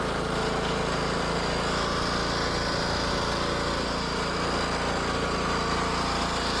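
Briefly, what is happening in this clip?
Craftsman T130 riding mower engine running steadily as the tractor is driven across grass, working properly after its repair.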